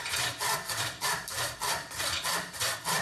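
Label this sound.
hand saw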